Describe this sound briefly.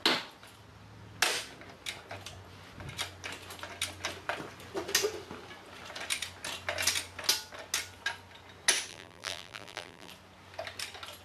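Socket ratchet clicking and steel tools clinking while the bolts of a pillow-block bearing cap are loosened.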